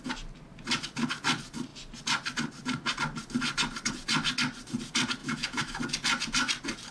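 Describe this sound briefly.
Wooden stylus scratching the black coating off a scratch-art sheet in quick short strokes.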